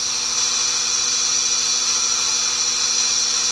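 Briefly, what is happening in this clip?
Small metalworking lathe running under power while boring out a hole, a steady motor hum with a high whine.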